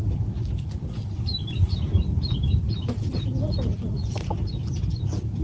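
A quick run of faint bird chirps about a second in, over a low background rumble, with a few scattered clicks.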